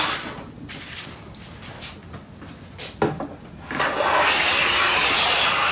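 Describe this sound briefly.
Siegley StS #7 jointer plane taking full-length shavings off a straight-grained pine board.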